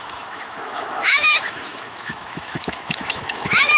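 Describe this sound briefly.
Hoofbeats of a horse cantering on grass.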